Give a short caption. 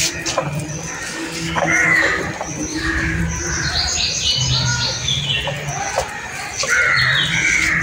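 Crows cawing with other birds chirping, faint, many short calls repeating throughout.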